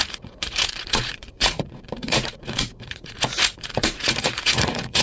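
Non-magnetic QiYi 4x4 plastic puzzle cube being turned by hand: a fast, irregular run of plastic clicks and clacks as its layers turn. Its owner finds it turns much worse than her other puzzles and catches mid-turn.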